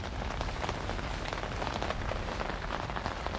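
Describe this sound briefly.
Heavy rain falling on a fishing shelter's fabric canopy and on the lake around it, heard from under the shelter as a steady, dense patter of drops.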